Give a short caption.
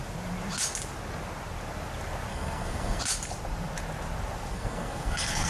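Airsoft guns firing.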